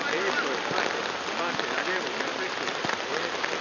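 Steady rain falling on a football pitch and stadium stands, with distant shouting voices and a couple of sharp knocks of footballs being struck.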